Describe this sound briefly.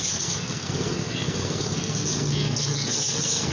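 Many caged finches, zebra finches among them, chirping in a continuous overlapping chatter over a low steady hum.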